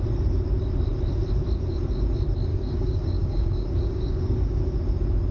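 Steady low hum and hiss of room tone. A little over half a second in, it is joined for about three seconds by a run of faint, even, high-pitched chirps, about four a second.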